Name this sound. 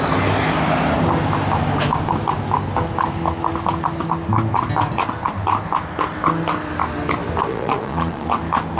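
horse hooves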